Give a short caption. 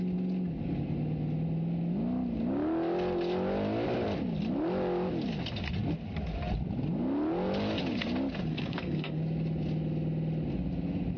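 In-car sound of a Formula Offroad buggy's engine at racing revs.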